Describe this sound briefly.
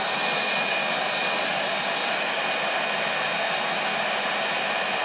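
Electric heat gun running steadily, blowing hot air onto freshly applied 20-minute setting-type drywall joint compound to speed its cure. A constant rush of air with a faint steady high tone in it.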